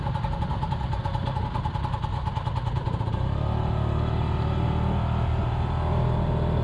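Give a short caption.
Motorcycle engine of a tuk-tuk running under way through traffic, a steady pulsing drone.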